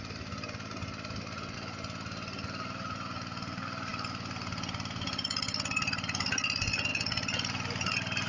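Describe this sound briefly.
Small petrol engine of a walk-behind rotary power tiller running steadily while its tines churn a flooded, muddy paddy field.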